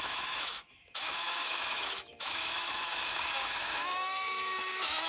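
Small electric drive motor and plastic gearbox of a battery-powered toy tractor whirring as it pulls a brick-loaded trailer over dirt. The whirr cuts out briefly twice, and a steadier pitched whine joins it near the end.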